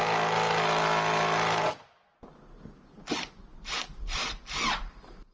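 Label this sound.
power drill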